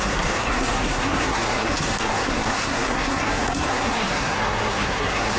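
Cloth duster rubbing back and forth across a whiteboard, wiping it clean in repeated strokes, over a steady low hum.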